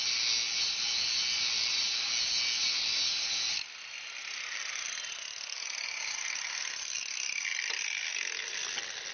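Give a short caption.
Angle grinder grinding metal.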